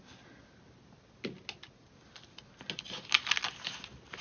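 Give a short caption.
Foundation paper and fabric being handled while pins are pushed through them.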